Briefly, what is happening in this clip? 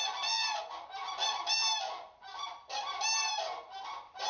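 Common cranes giving their trumpeting unison call, several birds calling together in a dense run of loud, rolling bugle notes.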